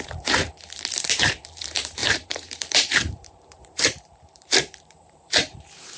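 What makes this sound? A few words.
slime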